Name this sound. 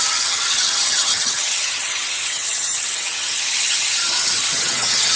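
diamond cutter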